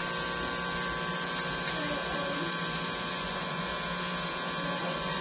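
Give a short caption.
A steady electrical hum over a faint even hiss.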